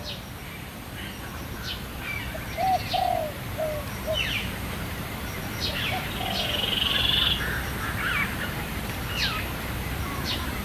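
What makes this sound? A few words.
dove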